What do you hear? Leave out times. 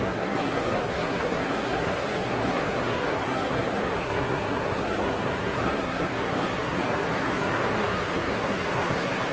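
Turbulent water rushing through the open sluice gates of a barrage and churning downstream as white water, a steady, unbroken rush.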